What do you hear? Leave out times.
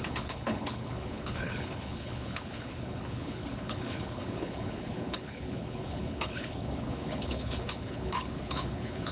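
Vegetables frying in butter on a teppanyaki steel griddle, sizzling steadily, with a metal spatula scraping and clicking against the griddle now and then. A steady low hum runs underneath.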